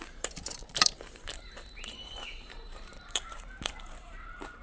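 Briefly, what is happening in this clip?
Crunchy bites and chewing of a Kurkure burger, its coating of crushed Kurkure corn snacks crackling sharply with each bite.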